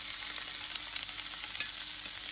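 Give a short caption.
Chopped vegetables (bell peppers, onions, broccoli, corn) sizzling steadily in a little hot oil in a nonstick pan, with light clicks and scrapes of a spatula stirring them.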